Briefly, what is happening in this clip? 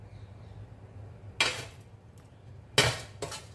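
Metal knife scraping and knocking across a plastic cutting board as a filling is pushed around on a flatbread.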